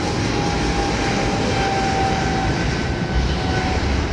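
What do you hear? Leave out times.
Boeing 777-300ER's GE90 jet engines running close by.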